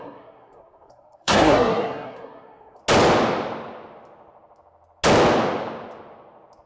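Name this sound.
pistol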